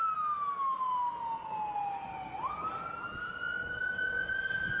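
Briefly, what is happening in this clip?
Fire truck siren wailing. The pitch climbs quickly, holds.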